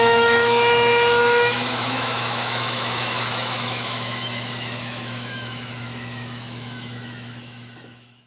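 Router motor running at full speed with a steady high whine, switched off about one and a half seconds in and winding down, its pitch falling as the bit coasts to a stop. A steady low hum runs underneath, and everything fades out near the end.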